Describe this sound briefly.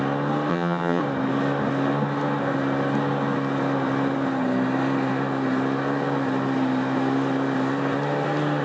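1993 Sea-Doo XP personal watercraft's two-stroke engine running under way.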